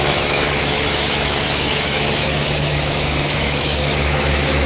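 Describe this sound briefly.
Diesel tractor engine running loud and steady.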